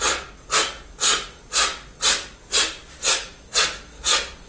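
A man's short, forceful exhalations, about two a second and evenly paced, a breath pushed out from the abdomen with each quick hand strike of the exercise.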